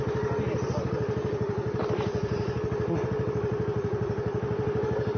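Motor scooter engine running steadily at low revs with an even, rapid beat, while the scooter is stuck in mud.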